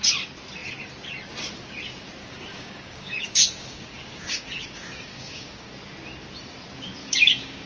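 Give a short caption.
Pet budgerigars chirping and twittering.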